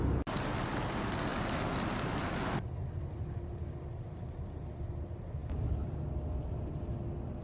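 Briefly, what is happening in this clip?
The steady rush of an airliner cabin in flight.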